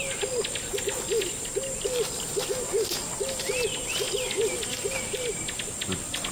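Wildlife ambience: a low hooting animal call repeated two or three times a second, stopping about five and a half seconds in, with a few higher rising-and-falling bird whistles and scattered faint clicks.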